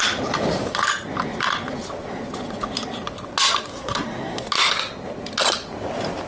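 Walther PDP pistol being field-stripped by hand: a dozen or so sharp metallic clicks and clacks of the slide and takedown parts at irregular intervals, the loudest near the start and around three and a half and four and a half seconds in, as the slide comes off the frame.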